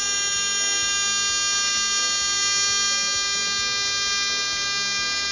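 AC TIG welding arc on aluminum tubing, a steady high-pitched buzz as the seat-tube joint is welded fully with filler rod.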